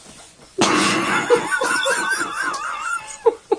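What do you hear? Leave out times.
A man's wheezing, breathless laughter.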